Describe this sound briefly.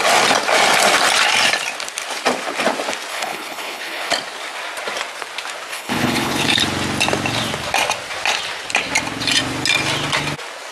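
Clinks and knocks of hard objects being handled.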